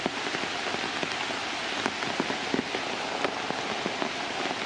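Heavy rain falling on wet ground and puddles: a steady hiss dotted with the sharp taps of individual drops.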